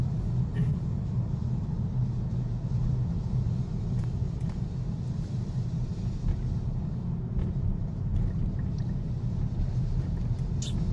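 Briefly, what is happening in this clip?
Cabin noise of a moving car: a steady low engine and road rumble, with a few light clicks.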